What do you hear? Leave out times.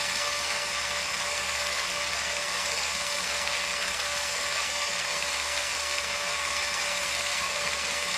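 Film projector running steadily: the mechanical whirr of the film transport and motor, with a fast low pulsing, a steady whine and a constant hiss.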